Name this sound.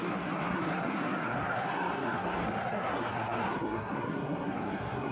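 train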